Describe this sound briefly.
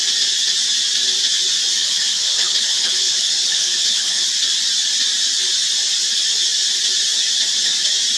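Steady high-pitched drone of insects, unchanging throughout.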